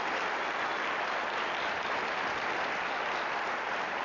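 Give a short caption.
Large audience applauding steadily.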